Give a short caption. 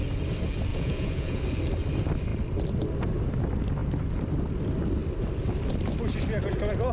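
Wind buffeting the microphone of a bike-mounted camera, mixed with the rumble and rattle of a mountain bike riding a dirt forest singletrack; a loud, steady noise throughout.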